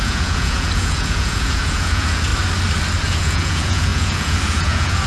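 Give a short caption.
Steady city street noise: a loud, even low rumble of traffic with a hiss above it.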